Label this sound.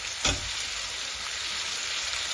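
cooking pan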